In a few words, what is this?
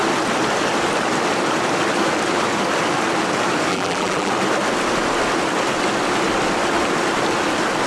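stream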